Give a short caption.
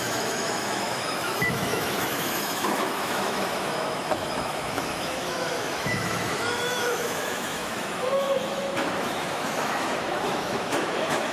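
Radio-controlled short-course trucks racing on a dirt track: a steady wash of high motor and gear whine, with brief whining tones that rise and fall as the trucks accelerate and brake.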